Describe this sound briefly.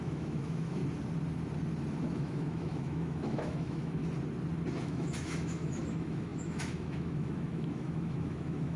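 A Nankai Koya Line electric commuter train running at speed, heard from inside the passenger car: a steady low rumble of wheels on rail.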